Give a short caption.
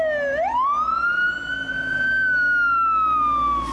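Fire truck siren on a tiller ladder truck, wailing in repeated cycles.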